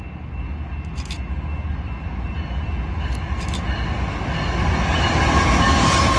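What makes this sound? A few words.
freight train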